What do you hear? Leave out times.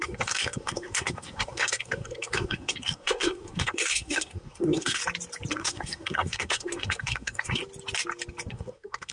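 Plastic film and paper lids of cup noodle bowls being crinkled and peeled off by hand.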